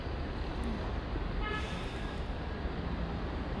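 Steady low rumble of city street traffic, with a brief faint high tone about two seconds in.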